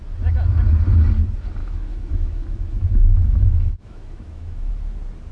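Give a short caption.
Low, uneven rumble of wind buffeting a car-mounted action camera's microphone.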